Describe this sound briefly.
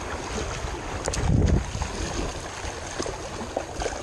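Small waves lapping and gurgling against a rocky shoreline.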